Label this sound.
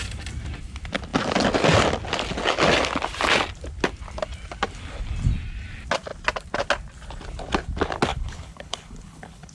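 handling noise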